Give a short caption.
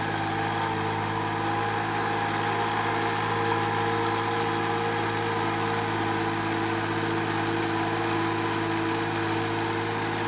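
Engines of small cage-wheeled tractors running steadily under load as they drag levelling boards through a flooded rice paddy.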